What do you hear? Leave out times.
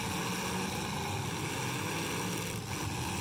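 Several demolition derby cars' engines revving hard together in a loud, continuous din, their pitch rising and falling again and again, with a few bangs as the cars ram each other.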